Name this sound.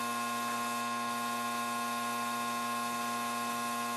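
electrical hum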